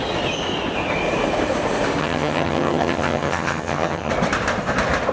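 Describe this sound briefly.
Amtrak passenger train led by P42DC diesel locomotives sounding its horn in a few short blasts over a low engine rumble.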